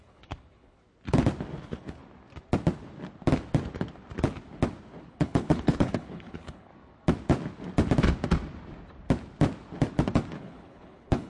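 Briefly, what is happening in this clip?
Aerial firework shells launching and bursting in rapid volleys of sharp cracks and bangs.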